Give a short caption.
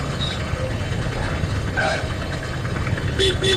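Road traffic held in a jam: steady engine and tyre rumble with car horns honking.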